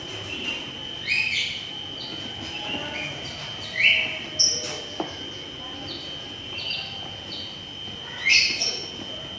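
Young lovebirds calling: four loud, short, harsh chirps, two of them close together in the middle, over a run of soft, high, repeated cheeps.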